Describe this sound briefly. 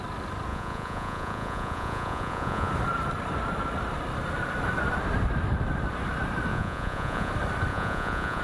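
Road and traffic noise heard while riding through city streets: a vehicle engine running under the steady rumble of surrounding traffic, with irregular swells as vehicles pass.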